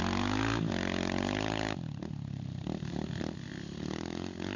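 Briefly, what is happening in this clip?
Single-cylinder KTM dirt bike engine close by, revving with its pitch rising and falling several times.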